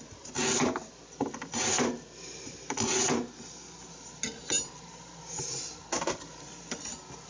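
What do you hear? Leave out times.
Kitchen knife cutting a carrot into thin strips on a plastic cutting board.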